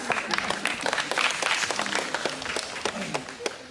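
Audience applauding, with some voices mixed in among the clapping; the clapping thins out near the end.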